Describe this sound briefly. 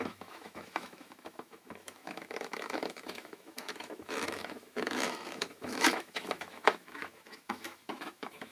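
Cardboard box being opened by hand: a run of irregular scrapes, crinkles and tearing sounds as the sealed flaps are picked at and pulled open.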